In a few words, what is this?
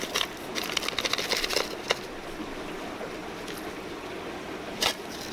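gravel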